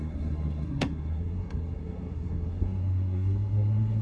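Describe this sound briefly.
Heavy truck diesel engine idling with a steady low hum.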